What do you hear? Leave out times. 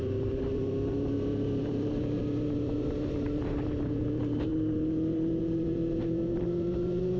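Triumph Street Triple 765 RS's inline three-cylinder engine running as the bike is ridden.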